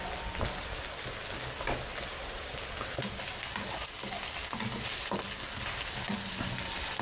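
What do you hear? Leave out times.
Sliced onions and garlic sizzling in hot oil in a wok: a steady frying hiss full of small pops and crackles.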